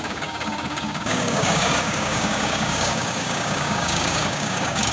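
Sonalika tractor's diesel engine running steadily while the tractor sits bogged down in paddy-field mud. The sound gets louder and fuller about a second in.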